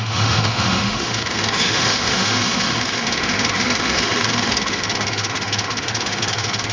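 Praga RN truck's petrol engine running steadily at idle, heard close at the open engine bay with its radiator fan turning.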